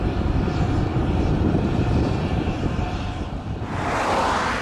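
Jet airliner engine noise from an Airbus A319, a steady low rumble. About four seconds in the sound changes abruptly to a short, higher-pitched rush of noise.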